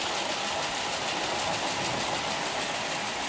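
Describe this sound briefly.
32-carrier cord braiding machine running, its carriers circling and interlacing the yarns with a steady mechanical rattle.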